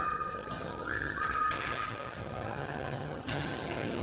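Someone whistles twice, two short falling two-note calls about a second apart, in a large echoing sports hall. A few thuds land on the hall floor, the loudest near the end.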